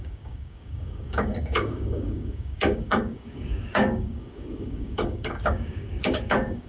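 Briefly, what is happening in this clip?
Adjustable wrench clinking against the throttle-cable clamp bolt and bracket on the carburetor as it is worked loose: a dozen or so faint metal clicks and knocks, irregularly spaced.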